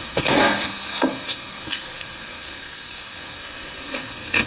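A sharp knock about half a second in and a few light clicks and taps, as of something being handled. Quiet room tone follows, with a couple more taps near the end.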